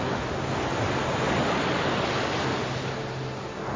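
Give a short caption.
Ocean surf: waves breaking and washing in.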